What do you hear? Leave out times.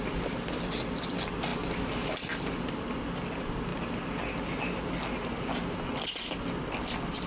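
Close-miked eating of jaengban-guksu, a tough, stiff mixed-noodle dish: slurping in noodles and chewing them, with many short, sharp mouth clicks and a few louder ones.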